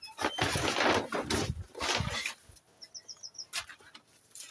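Black plastic sheeting rustling and crinkling in bursts as it is spread and smoothed by hand over a gravel bed. A bird gives a quick run of about five short high chirps about two and a half seconds in.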